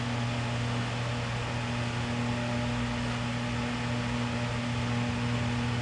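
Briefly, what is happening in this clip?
Steady low mechanical hum with a constant hiss, unchanging throughout; no distinct clicks or scraping from the hand tap stand out.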